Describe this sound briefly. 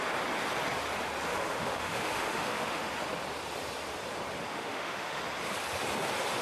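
Small Caribbean waves breaking and washing up a sandy beach, the surf rising and falling back as each wave comes in.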